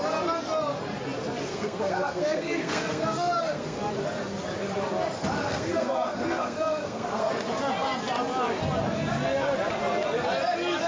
Тель-Авив, Израиль - Carmel Market
a walk through Carmel Market during day time